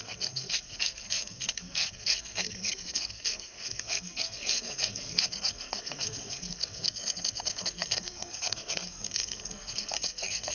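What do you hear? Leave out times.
Knife blade scraping the scales off a fish in quick, repeated strokes, each a short rasping tick.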